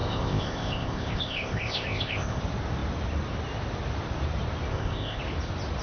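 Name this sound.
birds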